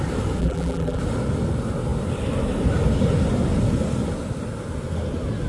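Low, steady rushing roar of ocean surf on a beach, swelling a little midway and then easing off.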